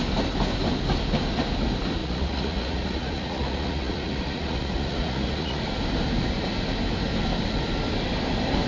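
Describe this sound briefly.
Empty open-top coal hopper cars rolling past at steady speed, with steel wheels running on the rails and wheels clicking over the rail joints.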